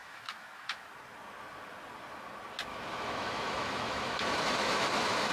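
VW T6 heater blower fan, on a newly fitted resistor pack, blowing air through the dashboard vents. The air rushes louder in steps as the fan control knob clicks up through its settings, four clicks in all. A rising fan speed on each setting shows the replacement resistor pack working.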